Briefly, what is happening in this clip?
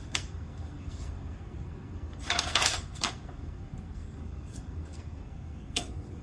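Scattered light clicks and paper rustles as heat tape and sublimation paper are handled on an acrylic badge blank.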